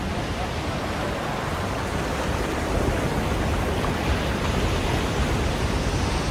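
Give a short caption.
Ocean surf crashing and churning over rocks, a steady rushing wash of white water.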